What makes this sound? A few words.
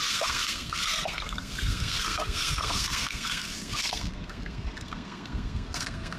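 sieve in water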